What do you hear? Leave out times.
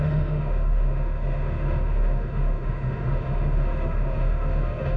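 Honda Pioneer 700-4 side-by-side's single-cylinder engine running steadily under way on a dirt trail.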